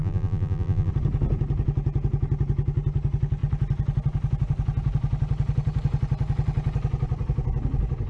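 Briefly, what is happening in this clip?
Suzuki Raider 150 single-cylinder four-stroke engine breathing through a big-elbow Tsukigi header and stock muffler. It idles steadily.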